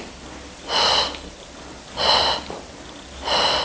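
A woman's short, sharp breaths, one about every 1.3 seconds, paced with repeated small seated leg lifts.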